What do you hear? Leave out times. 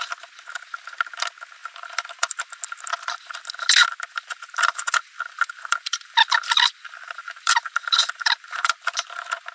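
Hands working small brake caliper parts, a piston and its rubber dust boot: a quick, irregular run of light clicks, taps and small squeaks.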